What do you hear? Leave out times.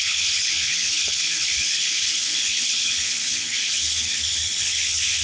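Dal chilla batter sizzling on a hot flat pan (tawa) as it is spread with a steel spoon: a steady, fairly faint hiss, with a few brief clicks.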